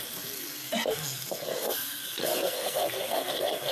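A perforated metal skimmer stirring and scraping quail pieces frying in a metal kadai, over the hiss of sizzling oil. A few separate scrapes come about a second in, and the scraping turns near-continuous from about the middle on.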